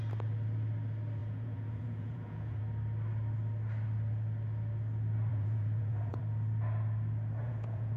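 ThyssenKrupp traction glass elevator car travelling downward, a steady low hum throughout the ride, with a single sharp click about two-thirds of the way through.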